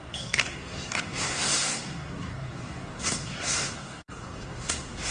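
A person slurping instant noodles close to the microphone: several hissy slurps, the longest about one and a half seconds in, others about three and a half seconds in and near the end.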